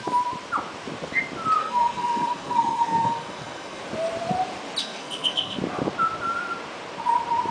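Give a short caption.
Pied butcherbird singing.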